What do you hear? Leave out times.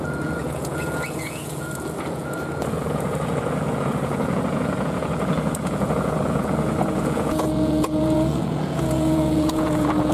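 Mini excavator diesel engine running under load.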